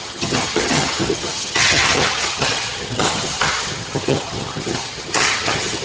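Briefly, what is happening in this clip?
Gloved punches landing and bare feet scuffing on a training mat during close-range sparring: a run of irregular thuds and slaps with no steady rhythm.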